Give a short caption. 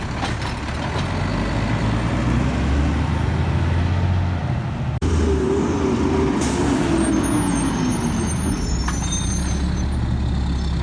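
Automated side-loader garbage truck working at the curb, its diesel engine and arm hydraulics running.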